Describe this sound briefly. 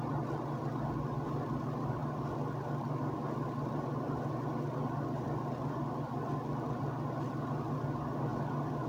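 Steady low hum and hiss of room noise, like a running fan or machine.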